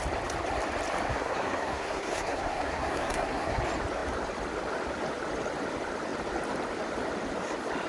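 Shallow rocky river flowing: a steady, even rush of running water, with a few faint light clicks in the middle.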